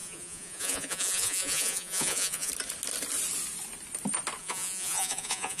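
Plastic sheeting crinkling under the dismantled engine, with sharp clicks and short metallic clinks as a T-handle socket wrench and engine parts are handled.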